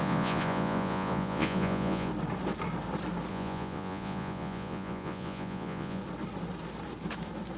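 A car-tire sled dragged on a rope over gravel and dirt, making a steady scraping rumble with scattered small clicks. It fades gradually as the sled is pulled away.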